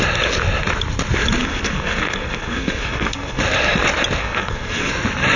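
Running footsteps on a gravel path, a steady series of short scuffing steps at running pace, picked up by a camera carried by the runner.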